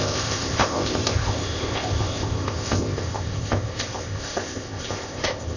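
Chopped tomatoes sizzling in oil in an aluminium kadai while a spatula stirs them, scraping and tapping against the pan in short strokes, with one sharper tap about half a second in.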